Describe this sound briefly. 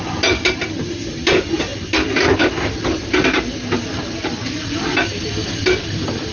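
Aerosol spray can knocking and clinking against a metal saucepan of water, with the water sloshing.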